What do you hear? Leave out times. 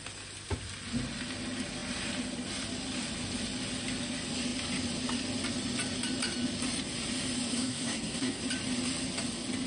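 Egg fried rice sizzling on a flat iron griddle while two metal spatulas scrape and chop through it, with frequent sharp clacks of the blades on the plate.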